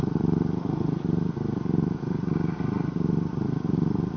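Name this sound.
cat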